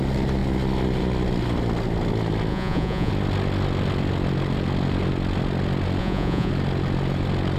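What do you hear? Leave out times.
Piper Cherokee's piston engine and propeller running.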